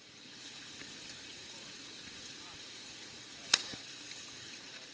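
Wooden raft burning as a bonfire in shallow water: a steady hiss of the fire, with one loud sharp pop about three and a half seconds in and a smaller pop just after.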